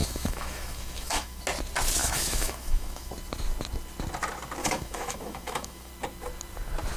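Paper being handled and loaded into an inkjet printer: scattered sharp clicks and knocks, the loudest about a second in, with a brief rustle of paper around one and a half seconds in.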